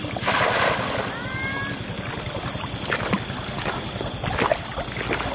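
A weighted cast net splashes down onto the river water about half a second in, followed by scattered small splashes as the fisherman wades in the shallows.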